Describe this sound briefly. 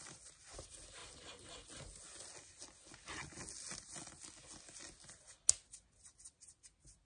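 Fingernails scratching and rubbing quickly over a fuzzy tufted rug and soft fabric, a dense run of scratchy rustles.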